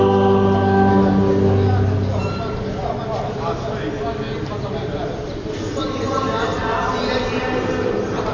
St. Catherine of Alexandria, Żejtun, Malta - at the church's door
at the door of the Parish Church dedicated to St Catherine of Alexandria
Misraħ ir-Repubblika, Żejtun. Sound from inside and outside the church, during a street procession.
(SD702, DPA4060)